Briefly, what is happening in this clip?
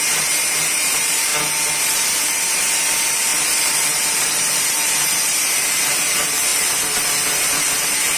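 Handheld electric angle grinder with a cut-off disc cutting into metal: a steady high-pitched whine over a harsh grinding noise.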